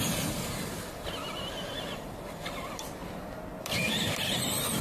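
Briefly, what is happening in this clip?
Traxxas Summit RC truck's electric motor and drivetrain whining in about five bursts of throttle, each rising in pitch as it speeds up, on a 4S LiPo. A few sharp knocks in between as the truck hits the ground.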